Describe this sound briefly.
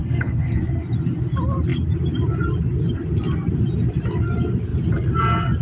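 Harbour ambience: a steady low rumble, with faint distant voices and a few light knocks over it.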